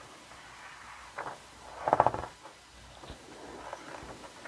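Thick pages of a photo book being turned by hand: a few faint paper rustles and slides, the loudest about two seconds in.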